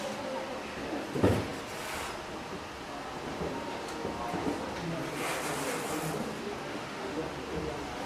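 Indistinct voices and movement in a busy karate training hall, with several brief swishing noises; a sharp thump, the loudest sound, comes about a second in.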